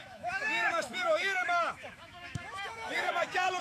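Men's voices shouting and calling out over one another on a football pitch, loudest about a second in, with a single short thud a little past halfway.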